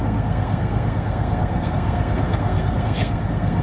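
Semi truck's diesel engine running at low speed, heard inside the cab: a steady low rumble with a faint steady whine over it and a few light clicks in the second half.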